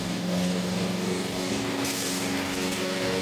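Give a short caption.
MTD 38 lawn tractor engine running steadily.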